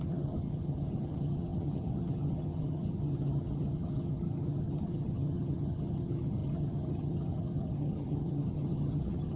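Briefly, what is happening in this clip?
Jet airliner cabin noise during the climb after takeoff: the steady, deep drone of the engines and airflow heard from a window seat.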